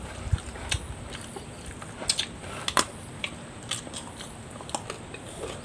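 Close-up chewing and biting of food, with irregular sharp crunches of raw vegetables and herbs.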